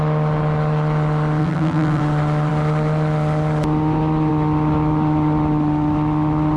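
Yamaha 9.9 two-stroke outboard with a jet pump running steadily at high revs, pushing the inflatable boat on plane, over the rush of water. There is a brief break and a slight rise in pitch about three and a half seconds in.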